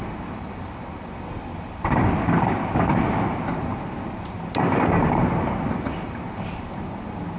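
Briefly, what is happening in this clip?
Aerial fireworks shells bursting.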